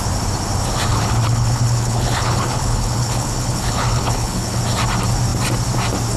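Felt-tip marker rubbing on paper in short, irregular strokes, the side of the tip filling in a large area; faint, over a low steady hum.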